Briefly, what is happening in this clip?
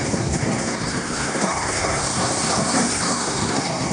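Toy train running round its oval track.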